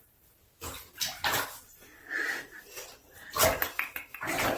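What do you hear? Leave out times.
Bathwater splashing and sloshing in irregular bursts as a wet beagle puppy scrambles in a shallow tub while being held and washed.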